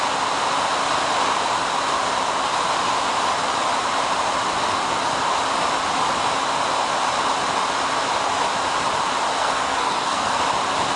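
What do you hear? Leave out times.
Steady whir of the SkyHunter's electric motor and pusher propeller with rushing air, recorded in flight.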